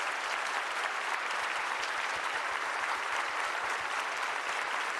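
Large audience applauding steadily, a dense wash of clapping from a big hall full of people.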